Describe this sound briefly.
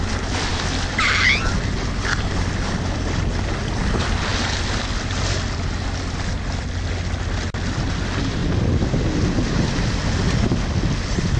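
Wind rumbling on the microphone over a steady wash of water along the hull of a sailboat under way.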